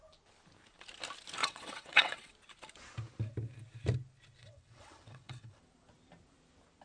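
Split firewood being laid into the firebox of a brick outdoor oven: a run of sharp wooden knocks and scrapes, loudest about one and a half seconds in, then a few duller thumps.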